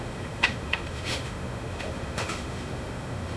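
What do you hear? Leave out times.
Light metallic clicks and taps of small bolts being picked off a metal workbench and set into an outboard engine.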